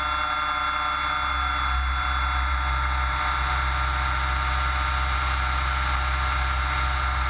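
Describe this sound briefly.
Mikado Logo 600SX electric RC helicopter in flight, heard close up from a camera on its frame.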